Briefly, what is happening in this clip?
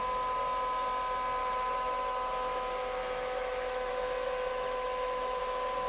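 Fanuc RoboDrill α-T14iA vertical machining center running under power, giving a steady whine with a couple of clear tones.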